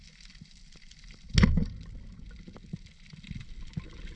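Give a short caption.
Underwater water noise of a freediver swimming, with gurgling and sloshing.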